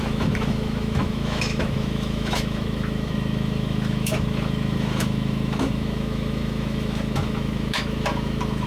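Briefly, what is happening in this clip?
Metal hurricane lanterns and a plastic jug of lamp oil being handled on a wooden table: scattered light clicks and knocks.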